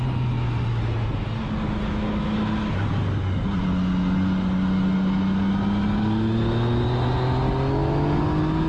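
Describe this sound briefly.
Yamaha MT-09 SP's inline three-cylinder engine on the move, heard from the bike itself, pulling up through the revs and easing off again and again, its pitch climbing and dropping with throttle and gear changes. A steady wind rush runs underneath.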